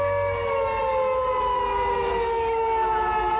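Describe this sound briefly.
A loud rumbling noise.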